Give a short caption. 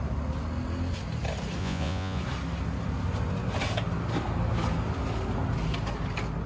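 Steady low rumble of road traffic.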